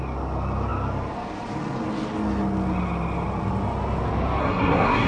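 Car engine running, its pitch gliding up and down, growing louder near the end as the car draws near.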